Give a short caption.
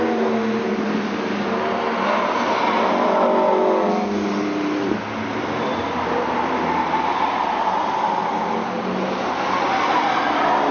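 Several cars driven hard on a race circuit, passing one after another and often overlapping, each engine revving up and down as it goes through the gears.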